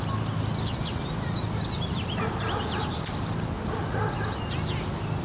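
Birds chirping and calling over a steady low background hum, with a single sharp click about three seconds in: the shutter of a plastic Budweiser-can 35mm film camera firing.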